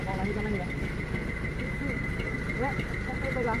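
Men's voices chatting over a truck's diesel engine idling steadily, with a steady high-pitched tone running along.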